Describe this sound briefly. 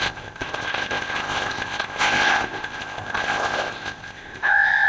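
Gift wrapping paper being torn and crinkled in several bursts as a present is unwrapped.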